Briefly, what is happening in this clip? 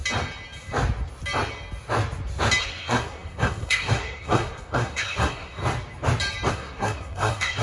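Steam locomotive working under steam.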